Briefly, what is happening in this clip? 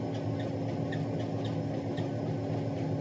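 Treadmill running steadily, its motor and belt giving a constant hum, with light footfalls of someone walking on the belt at an even pace.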